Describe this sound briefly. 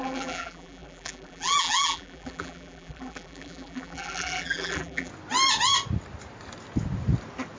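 Bird calls.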